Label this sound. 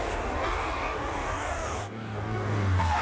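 car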